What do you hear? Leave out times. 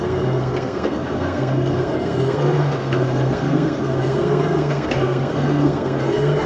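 Forge air blower running with a steady hum while the pipe heats in the fire.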